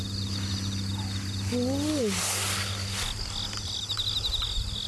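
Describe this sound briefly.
Crickets trilling steadily, with a few sharp metal clinks as a lightweight camping pot lid is lifted off and handled.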